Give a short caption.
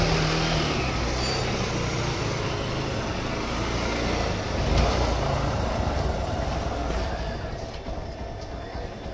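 A Honda motorcycle's engine running steadily with a low rumble.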